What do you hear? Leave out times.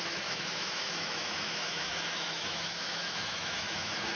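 Dyson V15 cordless stick vacuum cleaner running steadily at full power in boost mode.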